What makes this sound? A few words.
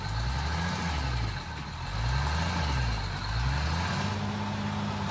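bulldozer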